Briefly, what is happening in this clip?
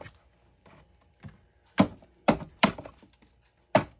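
Chunks of freezer frost being crunched and chewed, in bursts of quick, sharp crunches separated by quieter pauses.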